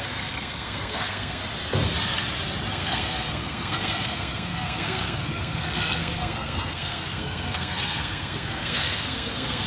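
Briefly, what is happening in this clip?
Engine-driven peanut roasting machine running.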